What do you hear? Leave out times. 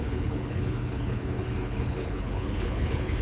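Steady low hum inside the cabin of a Kawasaki Heavy Industries & Nippon Sharyo C751B metro train at the platform.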